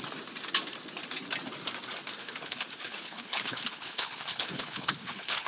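Mothball-sized hailstones pelting down hard: a dense, irregular patter of sharp ticks over a steady hiss.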